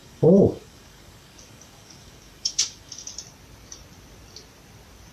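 Light plastic clicks from a K'nex toy gun's pieces as it is handled: one sharper click about two and a half seconds in, followed by a quick run of small ticks and a couple of faint single ticks.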